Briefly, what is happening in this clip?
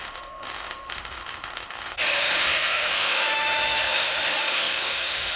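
MIG welder crackling in short runs as it lays plug welds through punched holes in a new steel rocker panel.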